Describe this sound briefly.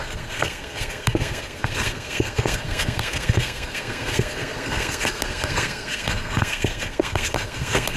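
Conventional saltwater reel being cranked to bring in a hooked fish, giving many irregular clicks and knocks. Steady wind noise rumbles on the microphone beneath.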